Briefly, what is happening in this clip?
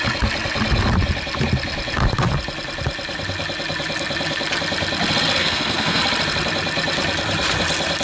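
Honda Ruckus scooter's 49cc four-stroke single running, freshly back to life after a clogged carburetor was cleaned and rejetted.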